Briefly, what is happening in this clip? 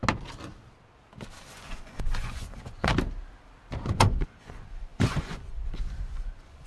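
Plastic storage bins being shifted and set down inside a pickup's camper shell.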